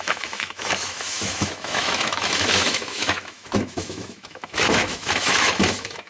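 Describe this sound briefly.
Cardboard box being torn open, with stapled flaps pried out with pliers.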